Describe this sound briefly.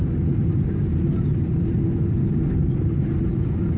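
Steady low rumble inside an airliner's cabin on final approach: engine and airflow noise, with a faint steady hum running through it.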